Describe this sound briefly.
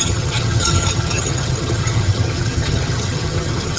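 Food frying in hot oil in a pan.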